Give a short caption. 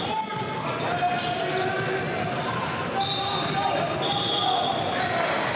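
Basketball game in a gymnasium: a ball bouncing on the hardwood court amid voices of players and spectators, echoing in the large hall, with several brief high-pitched squeaks or tones.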